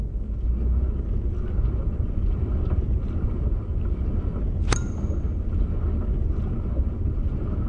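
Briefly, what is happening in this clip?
Kitchen dishwasher running, heard through contact microphones on its stainless steel door: a steady low churning rumble.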